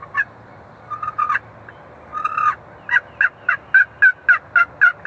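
Turkey yelping: a few softer, rougher notes in the first half, then a run of about eight sharp, evenly spaced yelps, about four a second.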